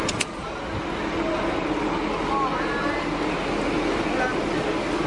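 Loud, steady rumbling noise with indistinct voices faintly in the background.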